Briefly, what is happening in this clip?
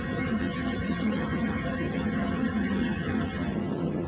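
Motorboat engine running steadily under way, with wind buffeting the microphone.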